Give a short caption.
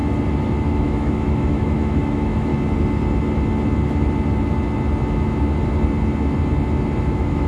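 Airbus A320-214's CFM56 turbofan engines and rushing airflow heard inside the passenger cabin in flight: a steady, even drone with a low rumble and a few constant whining tones on top, unchanging throughout.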